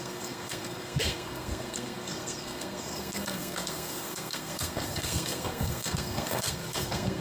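Plastic clicks and snaps from a laptop's screen bezel being pressed onto the display lid: one sharp snap about half a second in, then a run of smaller clicks in the second half.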